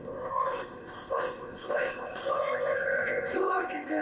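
Wordless, muffled vocal sounds from an actor: a run of short calls that slide up and down in pitch, growing louder and longer in the second half.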